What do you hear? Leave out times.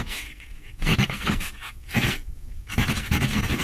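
Wooden pencil writing cursive on lined paper.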